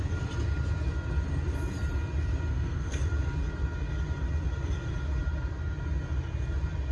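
Union Pacific freight train of boxcars rolling through a grade crossing: the steady, even rumble of the cars' wheels on the rails, with a thin steady high tone above it.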